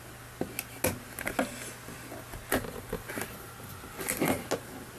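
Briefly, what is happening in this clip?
Hand stapler and paper being handled on a table: a scattered series of sharp clicks and knocks.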